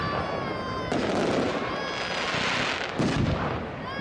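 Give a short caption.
Aerial fireworks shells bursting in a display.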